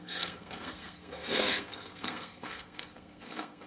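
Close-up eating sounds of a bite taken from a crispy Nutella-covered waffle and chewed: a few separate crunches and wet mouth sounds, the loudest about one and a half seconds in.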